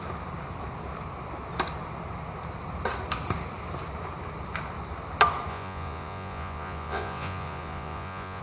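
Metal ladle clinking against the side of a stainless steel pot while stirring a boiling coconut-milk curry: about eight short sharp clinks at uneven intervals, the loudest about five and a half seconds in, over a steady low rush.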